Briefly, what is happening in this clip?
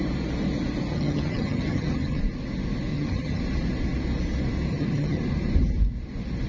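Steady low rumble of a car driving on city roads, with wind noise on the microphone.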